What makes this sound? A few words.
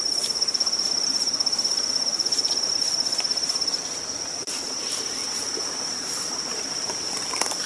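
insects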